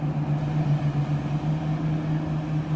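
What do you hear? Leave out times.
Motorboat engines running steadily as a boat passes through the inlet: a constant low drone.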